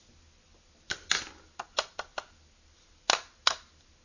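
Sharp taps and clicks of a blue plastic spoon and a card label knocking against paper as gold embossing powder is shaken off a VersaMark-stamped label. There is a cluster of taps about a second in, four quicker ones around two seconds, and the two loudest near the end.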